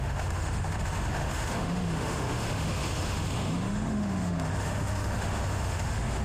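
Demolition derby car engines running, loud and distorted on a roof-mounted camera, with a steady low drone. An engine revs up and back down twice, briefly, in the middle.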